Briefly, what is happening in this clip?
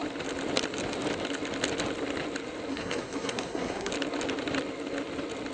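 Riding noise of a road bicycle at about 25 mph on asphalt: a steady tyre hum and rush, with scattered sharp clicks and ticks from the bike.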